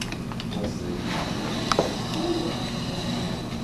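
Knife blade lightly scoring a linoleum sheet along a steel carpenter's square: faint scratchy scraping with scattered small ticks, one sharper tick about two seconds in.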